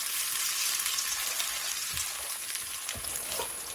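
Hot oil sizzling steadily in a saucepan as seasoned plantain pieces deep-fry, with a spatula stirring through it at first. The sizzle fades slowly, with a couple of faint knocks.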